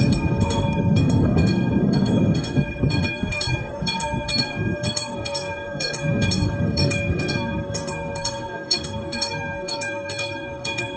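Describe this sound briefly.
Mechanical warning bell of an AŽD 71 level-crossing signal ringing with rapid, even strikes, its ring held as a steady tone. The bell means the crossing is closed for an approaching train. Gusts of wind buffet the microphone now and then.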